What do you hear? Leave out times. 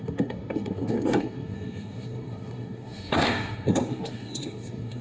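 Scattered metallic clicks and clinks of hand tools and parts as a medical oxygen wall outlet is taken apart.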